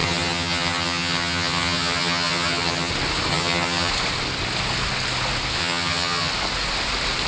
Norway, Oslo, Oslo Radhus, Fountain, water, binaural
Oslo, Norway, 3 June, ~11:00